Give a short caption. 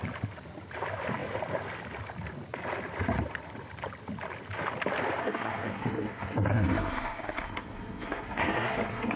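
Water splashing and lapping around a kayak as a school of feeding fish breaks the surface nearby.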